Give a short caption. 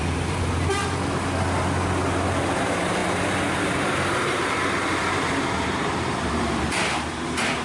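Heavy diesel trucks running in road traffic.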